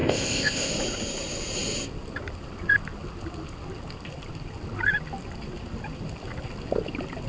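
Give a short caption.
Scuba diver breathing through a regulator underwater.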